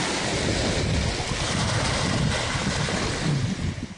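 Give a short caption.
Small lake waves washing onto a pebble beach, with wind on the microphone.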